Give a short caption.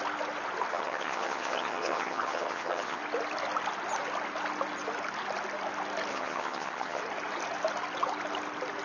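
Shallow river water running over stones and riffles: a steady rushing with many small splashes and trickles.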